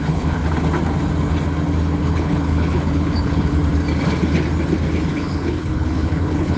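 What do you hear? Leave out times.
Komatsu D85SS crawler bulldozer's diesel engine running steadily as the dozer pushes rock and soil.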